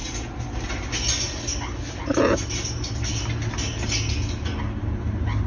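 Blue-and-gold macaw picking at chopped vegetables in a plastic container: scattered beak clicks and crunches, with one short, low vocal sound about two seconds in.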